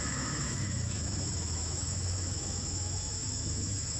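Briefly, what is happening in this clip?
Steady, high-pitched chorus of forest insects, two unbroken shrill tones held throughout, over a low rumble of background noise.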